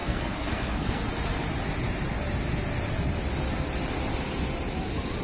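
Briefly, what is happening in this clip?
Steady rushing of a flood-swollen river, fast muddy water churning past a bridge.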